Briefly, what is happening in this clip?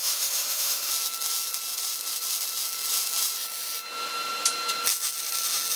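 A run of metal-shop work sounds on a steel smoker.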